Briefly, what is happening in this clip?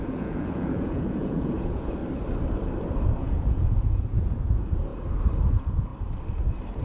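Wind rushing and buffeting over the camera microphone of a mountain bike riding along a tarmac road, with gusty low rumbling.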